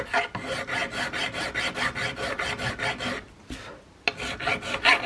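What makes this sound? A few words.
file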